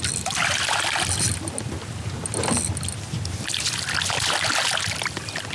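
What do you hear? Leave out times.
Water splashing in several irregular bursts beside a kayak as a hooked crappie thrashes at the surface and is scooped into a landing net.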